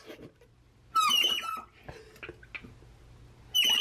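Plastic bulb horn (the Honky Horn) squeezed while held underwater in a full sink, giving two short squeaky honks about two and a half seconds apart.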